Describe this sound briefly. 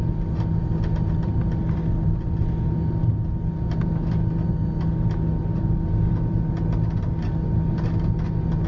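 Steady cabin hum of an Airbus A340-300 taxiing, its four CFM56-5C engines at idle, heard from inside the cabin, with a few steady tones running through it.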